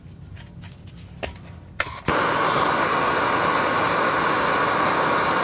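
Handheld gas torch burning with a steady hiss from about two seconds in, heating a seized rear brake caliper bracket bolt to free it. It starts after a sharp click, with a couple of quieter seconds before.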